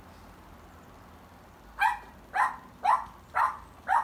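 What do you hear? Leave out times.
Cavalier King Charles spaniel puppy barking repeatedly: short, sharp barks in runs of two to four, with short pauses between the runs.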